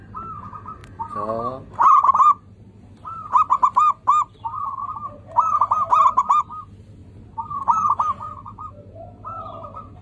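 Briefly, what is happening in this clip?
Zebra dove (perkutut) cooing over and over.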